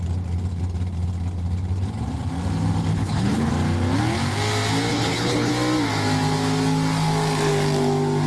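A mud-racing vehicle's engine idling low, then revving up about two and a half seconds in and held at high revs, with a slight drop in pitch midway, before falling off near the end. A rushing hiss runs along with the high revs.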